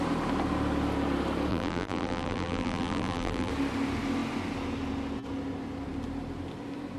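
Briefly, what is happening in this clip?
Saab 9-3 Viggen's turbocharged 2.3-litre four-cylinder running through a Saab-Sport stainless exhaust with a 3-inch downpipe.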